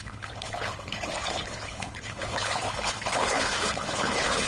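Shallow water splashing and sloshing as a large rohu is landed in the muddy shallows at the river bank, louder over the second half, with one sharp click near the end.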